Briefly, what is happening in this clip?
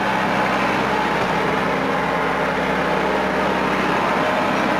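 Massey Ferguson 375 tractor's four-cylinder diesel engine running steadily under heavy load as it strains to pull a loaded sugarcane trolley.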